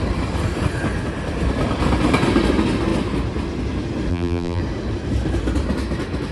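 Freight train of tank cars rolling past close by, its steel wheels clattering steadily on the rails.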